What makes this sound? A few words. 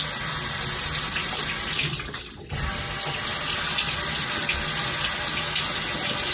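faucet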